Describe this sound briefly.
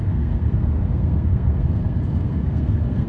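Cabin noise of an Airbus A350-900 on its takeoff run and initial climb, heard from inside the cabin. Its Rolls-Royce Trent XWB engines are at takeoff thrust, making a steady, loud, deep rumble with faint steady tones above it.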